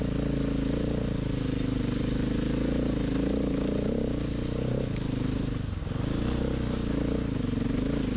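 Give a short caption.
Dirt bike engine running under constantly changing throttle while riding a rough, rocky trail, heard from the rider's helmet, with occasional sharp knocks and clatter from the bike over rocks.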